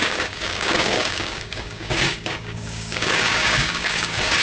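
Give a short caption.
Clear plastic packaging and small bags of diamond painting drills crinkling and rustling in the hands as they are handled, on and off throughout.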